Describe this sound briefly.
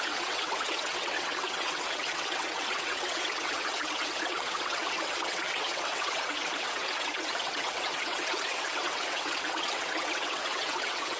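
Steady splashing and trickling of water: small waves of a mountain lake lapping on a pebble shore close by.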